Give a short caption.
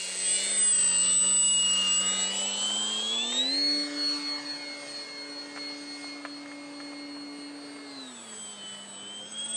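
Electric motor and propeller of an XFly GlaStar RC plane in flight, a steady whine that changes pitch with the throttle.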